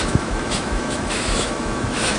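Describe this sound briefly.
Paint marker scratching across textured canvas in a string of short, irregular strokes as letters are drawn.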